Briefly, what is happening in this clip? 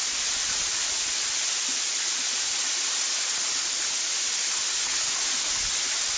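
Small waterfall pouring down a rock face into a pool: a steady, bright rush of falling and splashing water.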